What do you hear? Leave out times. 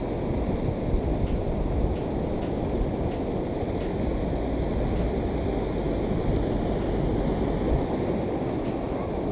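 Water pouring over a concrete dam spillway and churning in the pool below: a steady, unbroken rush.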